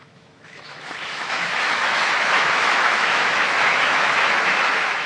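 Large audience applauding, the clapping swelling from about half a second in to a full, steady sound, then cutting off suddenly near the end.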